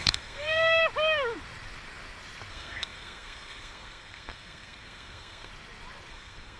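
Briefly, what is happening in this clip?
Steady rush of a flooded whitewater river around a kayak, heard close to the water.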